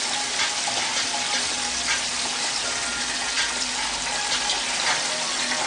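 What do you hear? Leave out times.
Chicken wings deep-frying in hot oil in an electric deep fryer, the oil sizzling and crackling steadily.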